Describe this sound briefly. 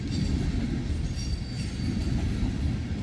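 Freight train of loaded-looking tank cars rolling past: a steady low rumble of wheels on rail.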